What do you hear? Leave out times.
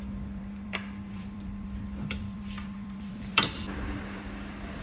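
Steady machine hum from a running 2 kW handheld fiber laser welding machine, with a few light clicks as the steel plates and welding head are set in place.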